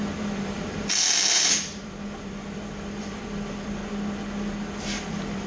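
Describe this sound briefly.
A run of about a dozen sharp hammer taps on steel square tubing, knocking a frame tube into line.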